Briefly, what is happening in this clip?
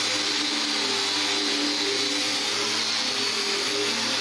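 Handheld electric angle grinder with a sanding disc running steadily against the wooden face of a door: a steady motor whine under the hiss of the disc on the wood.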